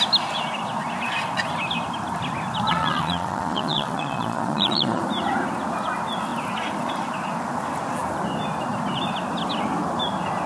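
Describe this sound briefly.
Week-old silkie chicks peeping.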